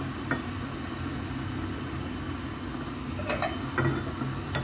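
Small steel tempering pan knocking and clinking lightly a few times on the gas stove's grate, over a steady low hum and hiss of the lit burner and kitchen.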